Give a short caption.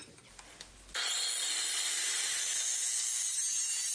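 A few light clicks and taps of a steel knife blade being handled on a metal plate.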